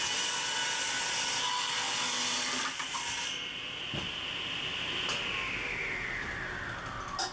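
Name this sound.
table saw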